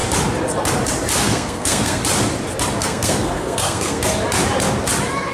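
Boxing gloves striking focus mitts in quick combinations: a rapid, irregular run of sharp smacks, several a second, in clusters. Voices murmur underneath.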